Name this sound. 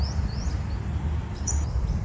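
sunbird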